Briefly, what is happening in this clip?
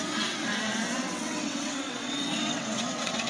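Several large-scale RC touring cars' small two-stroke petrol engines racing, revving up and down through the corners so their pitch keeps rising and falling.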